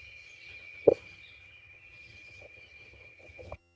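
Steady high-pitched insect trill with a single loud, short knock about a second in; the sound cuts off suddenly near the end.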